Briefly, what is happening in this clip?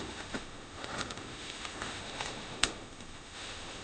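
Scattered small clicks and taps of hand tools working at a motorcycle's rubber handlebar grip, which is stuck fast, glued onto the throttle tube, over a faint steady hum.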